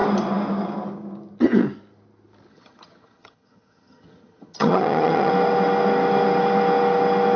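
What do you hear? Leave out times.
Metal lathe starting abruptly and running steadily at speed, with a constant whine from its drive.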